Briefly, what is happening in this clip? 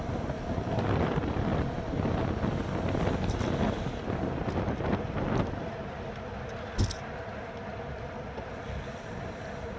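Wind rush and tyre-on-road noise on a bicycle-mounted GoPro at racing speed, with a steady hum underneath.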